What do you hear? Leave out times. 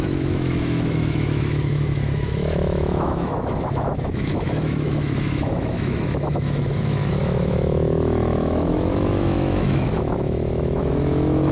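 Pit bike's 125 cc four-stroke single-cylinder engine heard on board, revving up and dropping back again and again as the rider opens and closes the throttle through a run of corners.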